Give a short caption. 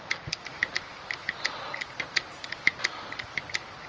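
Hydraulic crimper clicking as it is worked to close its die on a ring terminal over a battery cable.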